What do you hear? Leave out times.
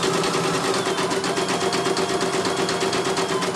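CNY E900 computerized embroidery machine stitching a design: the needle clatters rapidly and evenly, with a whine that steps up and down in pitch.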